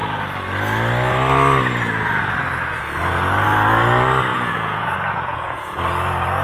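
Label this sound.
brush cutter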